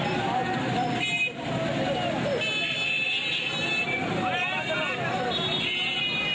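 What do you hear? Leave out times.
Busy street traffic of motorcycles and cars moving slowly in a crowd, with vehicle horns tooting several times and loud voices shouting throughout.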